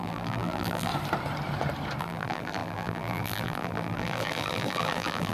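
CEN F450 radio-controlled truck with a brushless motor on a 2S battery, driving over a wet dirt path: a steady low whir of motor and gears with scattered sharp clicks, growing brighter for a moment about four and a half seconds in.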